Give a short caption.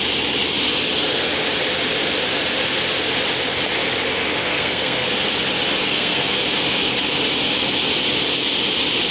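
Tractor-driven wheat thresher running under load as wheat sheaves are fed into it.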